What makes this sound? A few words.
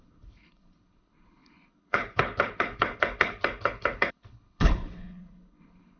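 knife chopping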